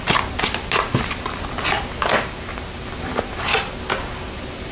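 A tarot card deck being shuffled and drawn by hand, with a string of short, crisp card snaps in the first two and a half seconds and two more near the end as cards are laid down on the wooden tabletop.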